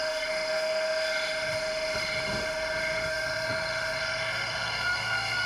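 Steady electrical whine of several constant high tones in a Piper PA-28 Warrior's cockpit audio, with the master switch on and the engine not yet running.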